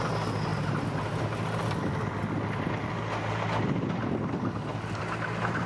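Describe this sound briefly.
Small dump trucks' diesel engines running steadily while their beds are raised to tip soil.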